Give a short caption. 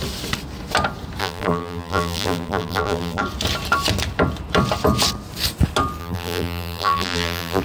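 Metal hand tools working on bolts: irregular clicks and clinks, some with a brief metallic ring.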